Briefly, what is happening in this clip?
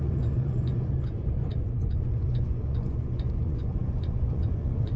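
Semi-truck's diesel engine droning steadily inside the cab at low speed.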